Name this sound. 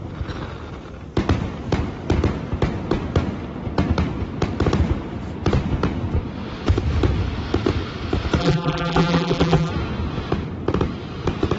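fireworks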